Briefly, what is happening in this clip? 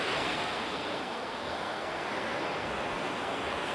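Sea waves washing in.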